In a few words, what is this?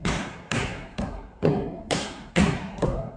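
tap shoes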